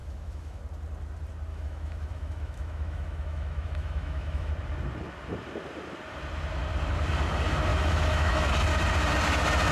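Diesel locomotives of a Norfolk Southern freight train approaching and passing, with a steady low engine rumble. The sound grows much louder about six and a half seconds in as the lead units come by, with a high whine over the rumble.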